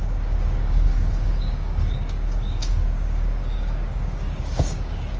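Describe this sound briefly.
Aldabra tortoises biting and tearing at cut grass, short crisp clicks and crunches here and there.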